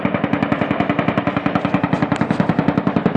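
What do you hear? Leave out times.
One long, unbroken burst of rapid machine-gun fire from helicopter-mounted guns during a live-fire demonstration pass, a fast steady rattle with no pause.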